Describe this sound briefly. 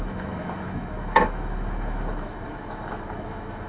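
Wrench turning the nut on a mobility scooter's wheel axle.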